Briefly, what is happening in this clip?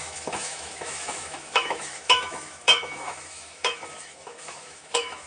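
Spatula stirring peas, tomatoes and onions frying in a stainless steel pot: irregular knocks and scrapes against the metal, a few ringing briefly, over a soft sizzle.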